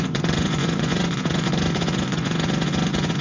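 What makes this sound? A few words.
motorcycle engine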